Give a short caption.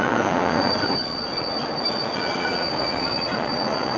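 Class 47 diesel locomotive with its Sulzer twelve-cylinder engine running as it moves slowly along the platform.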